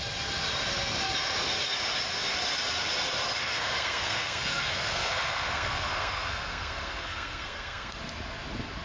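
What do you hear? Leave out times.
Airbus A330-900neo's Rolls-Royce Trent 7000 turbofans spooling up for takeoff.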